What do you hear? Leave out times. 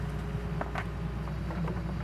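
Doosan excavator's diesel engine running steadily while its bucket lifts a wooden plank footbridge.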